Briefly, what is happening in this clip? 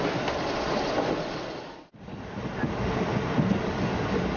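Running noise inside the passenger car of a KiHa 185 series diesel railcar under way: a steady rumble with occasional faint rail-joint clicks.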